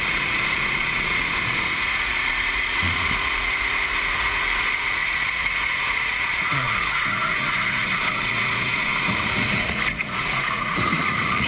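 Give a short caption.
Racing kart engine running hard, heard from on board the kart, its pitch falling and rising through the corners over a steady hiss.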